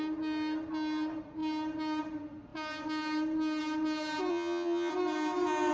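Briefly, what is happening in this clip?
Passenger train horn sounding in a series of short blasts.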